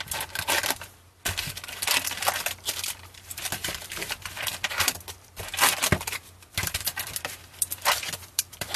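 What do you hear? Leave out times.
Foil trading-card pack wrappers crinkling and rustling as a handful of packs is lifted out of a cardboard display box and stacked. The handling is busy for the first two-thirds.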